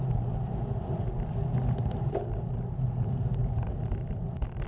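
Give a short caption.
Steady low rumble of wind buffeting a camera microphone and tyre noise from a bicycle riding on the road.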